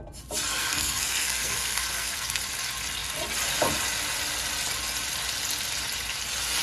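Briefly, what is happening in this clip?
Marinated chicken pieces going into hot oil in a nonstick frying pan.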